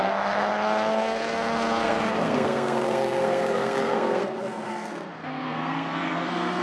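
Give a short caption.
Racing car engines at full throttle passing the camera. Each engine note climbs as the car accelerates and drops as it passes, with breaks where it shifts gear. The sound jumps abruptly to a different car several times.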